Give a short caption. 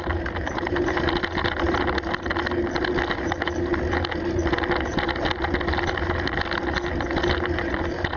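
Mountain bike climbing a dirt singletrack, heard through a handlebar-mounted camera: continuous rumble and rattle from the tyres and bike over the rough trail, with a steady hum underneath.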